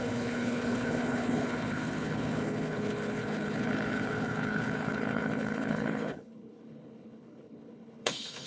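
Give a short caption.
Countertop edge-type vacuum sealer, with a click as it is closed.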